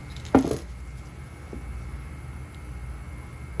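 A single sharp knock, as of a tool or clamp set against a workbench, about half a second in, and a lighter click near the end, over a steady low hum.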